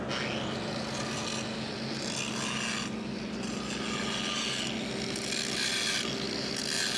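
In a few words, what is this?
angle grinder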